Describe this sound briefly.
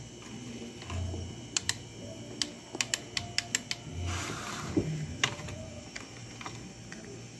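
Irregular small clicks and taps of hands handling a plastic clamp meter and a refrigerator defrost timer, some in quick runs.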